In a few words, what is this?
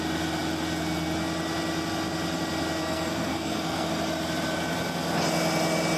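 tractor engine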